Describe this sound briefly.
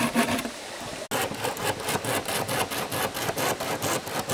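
Hand saw cutting through wood in quick, even strokes.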